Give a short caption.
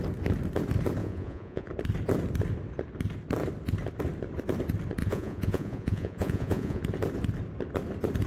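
Many fireworks going off at once: a dense, continuous run of bangs and crackles, overlapping with no real gaps.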